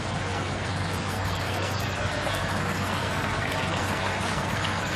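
Wort draining and trickling from a lifted grain basket back into the kettle of an electric all-in-one brewing system, faint, with a low steady hum under it.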